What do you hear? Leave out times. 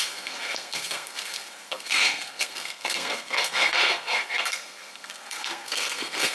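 Pizza cutter wheel rolling and scraping over a metal pizza pan in repeated strokes, crunching through crisp crust, with sharp metal-on-metal clicks and knocks.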